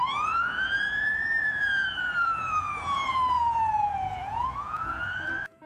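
Police car siren wailing: the pitch rises, falls slowly over about three seconds, then rises again before cutting off suddenly just after five seconds in.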